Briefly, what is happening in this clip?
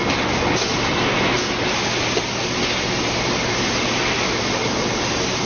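Automated greenhouse seeding line running: a steady, even mechanical noise with a constant low hum and hiss, and no breaks or clear rhythm.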